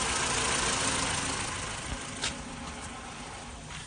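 Ford Fusion's Duratorq diesel engine idling just after being cranked and started, growing quieter in the second half. A single sharp click about two and a half seconds in.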